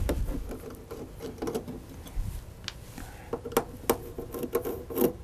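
Light clicks, taps and rubbing of hands working the screws and sheet-metal cover of a DiscoVision PR-7820 laserdisc player, with sharp little clicks scattered through.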